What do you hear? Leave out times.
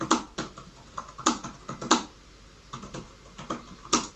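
European hornet chewing wood fibre from a weathered painted surface with its mandibles: irregular dry clicks and crackles, some in quick pairs, with short pauses between.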